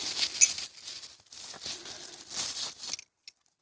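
Plastic bubble wrap crinkling and rustling as it is pulled off sticks of chalk by hand, with small clicks as the sticks knock together. A brief rising voiced 'oh' comes at the very start, and the handling stops about three seconds in.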